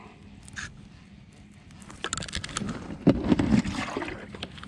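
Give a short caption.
Handling noise from an angler fighting a fish with a small baitcasting reel: irregular bursts of rubbing, clicks and knocks from gloves, reel and gear.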